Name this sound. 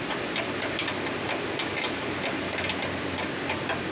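wrench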